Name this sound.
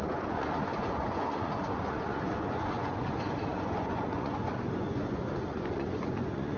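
miniature train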